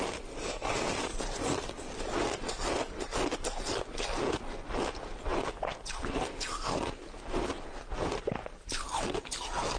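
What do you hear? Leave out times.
Crushed ice being bitten and chewed close to a clip-on microphone: a dense, unbroken run of loud crackling crunches.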